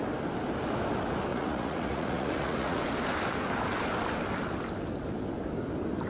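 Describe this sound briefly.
Choppy sea water washing and splashing at the waterline, with wind noise on the microphone.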